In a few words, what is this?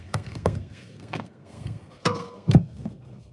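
mop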